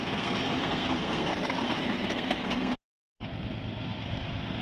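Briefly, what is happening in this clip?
Freight cars rolling past on the rails close by, a steady rumble of wheels on track.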